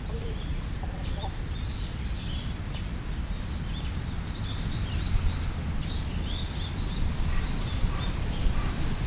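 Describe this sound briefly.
Small birds chirping in many short, quick calls, thicker in bursts, over a steady low rumble.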